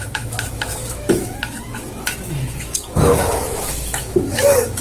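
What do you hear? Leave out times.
Spoons and forks clinking and scraping against plates and bowls during a shared meal, a steady scatter of short clicks.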